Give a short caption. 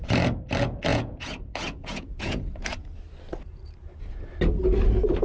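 Cordless drill-driver backing screws out of wooden boards.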